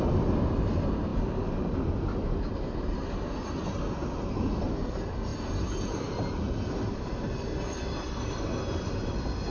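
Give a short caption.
Freight train cars rolling past close by: a steady rumble of steel wheels on the rails, with wheel squeals rising and fading several times.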